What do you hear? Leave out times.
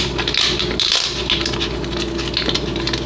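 A Pembroke Welsh Corgi chewing a dried buffalo trachea: irregular crunches and cracks as the hard, ridged cartilage breaks under her teeth.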